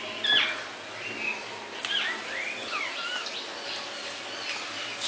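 Small birds chirping repeatedly in short rising and falling calls, over a steady faint sizzle of hot oil frying cabbage batter balls, with a few sharp clicks, the loudest about half a second in.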